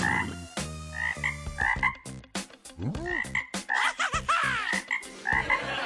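Toad croaking again and again in short, quick calls.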